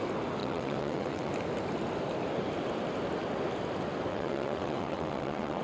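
Steady rush of a river running high and fast, an even wash of flowing water.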